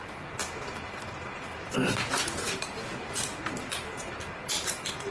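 Chopsticks clicking and tapping against ceramic plates in a run of short, sharp clicks, with one brief louder noise about two seconds in.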